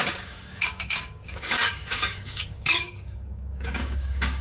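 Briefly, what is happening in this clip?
Stainless-steel stove-pipe sections of a Winnerwell Nomad camping wood stove clanking, clinking and scraping against each other and the stove body as they are pulled out and set down, in several busy spells of metal knocks.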